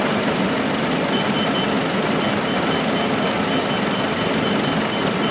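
Steady running noise of an idling engine being decarbonized by an oxy-hydrogen carbon cleaning machine, which is feeding it gas. A faint high-pitched pulsing tone starts about one and a half seconds in.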